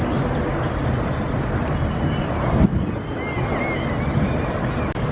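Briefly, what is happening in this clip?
Low, steady rumble of a general cargo ship's engines running while it lies in a lock, with wind buffeting the microphone.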